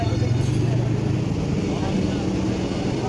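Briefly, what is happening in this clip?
Busy street ambience: a steady rumble of traffic and engines with indistinct chatter of passers-by.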